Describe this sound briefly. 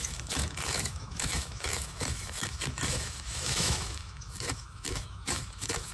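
A long-bladed knife chopping into soil and dry bamboo leaf litter to dig out a bamboo shoot, in a rapid, uneven series of sharp strikes.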